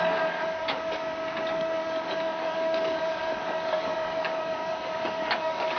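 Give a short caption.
One held two-note chord, steady and unchanging throughout, with scattered faint clicks.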